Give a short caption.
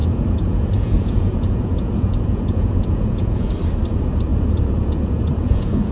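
Cabin noise of a car driving on a snow-covered street.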